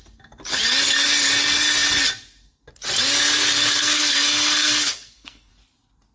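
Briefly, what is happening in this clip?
Power drill boring holes through the aluminium Kirkey seat back brace, its motor whine rising and falling in pitch as the bit cuts. It runs in two long stretches with a short pause between.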